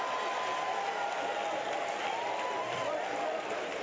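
Church congregation applauding steadily, with voices calling out over the clapping in response to the preacher.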